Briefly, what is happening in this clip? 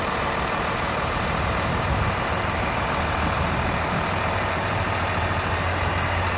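A bucket truck's diesel engine running steadily, driving the hydraulics while the Altec AT37G aerial boom is lowered to its stowed position.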